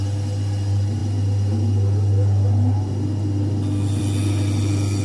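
Shoe repair finishing machine switched on and running with a steady low hum, its spindle driving a groover as a leather sole is pressed against it to cut the stitch channel.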